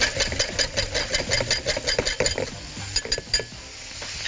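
Wire balloon whisk beating a mixture in a metal pot: quick, even clicking strokes about six a second that stop about two and a half seconds in, then a few more strokes. A steady sizzling hiss rises near the end.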